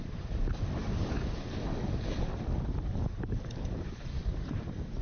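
Wind buffeting the microphone over waves washing against the boulders below, with a few short clicks.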